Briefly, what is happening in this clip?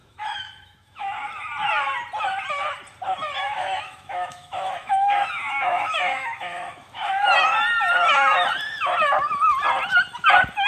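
A pack of beagles baying as they run a rabbit's scent trail, the hounds' voices overlapping.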